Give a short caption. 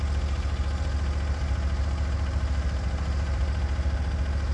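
Gas engine of a Norwood HD36v2 portable sawmill idling steadily.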